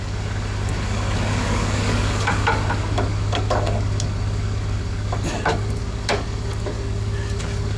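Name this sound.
trailer hitch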